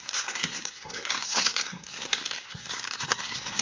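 Glossy printed leaflet paper crinkling and rustling in irregular crackles as hands unfold a small wrapped packet.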